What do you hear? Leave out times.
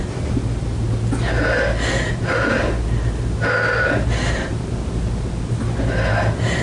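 A woman's faint breaths with exertion.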